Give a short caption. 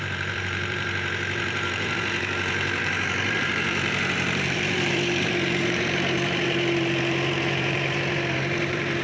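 Mahindra Sarpanch tractor's diesel engine running steadily under load, pulling a tine cultivator through hard ground.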